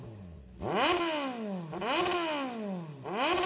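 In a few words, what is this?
motorcycle engine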